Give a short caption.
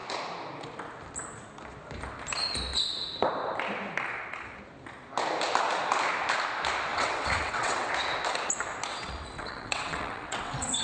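Table-tennis ball clicking sharply off rackets and table in a rally, with high ringing pings, over people talking in the background.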